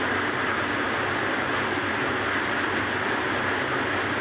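Tugboat's diesel engine running steadily, a low hum under a constant rushing noise.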